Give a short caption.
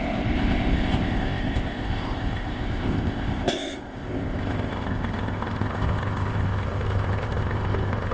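Street traffic.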